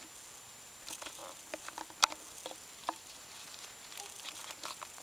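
Dry leaf litter and twigs crackling in scattered small ticks and snaps, the sharpest about two seconds in.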